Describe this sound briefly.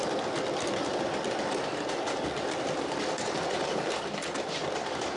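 Model train running along layout track: a steady rumble with wheels clicking over the rail joints.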